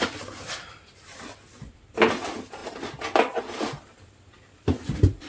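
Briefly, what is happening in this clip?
Cardboard box and its packaging being rummaged through by hand: uneven rustles and light knocks as parts are moved.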